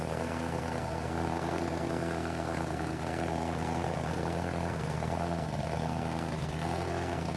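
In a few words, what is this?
motorcycle engine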